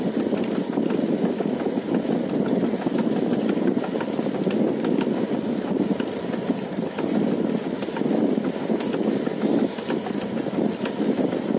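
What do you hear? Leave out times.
Wind buffeting the microphone on a moving bicycle: a steady, unbroken rushing noise.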